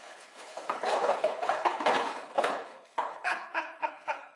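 Paper-pulp egg cartons rustling and scraping as they are pushed into a stack on a cabinet shelf, followed near the end by a quick run of about six short pitched sounds, roughly three a second.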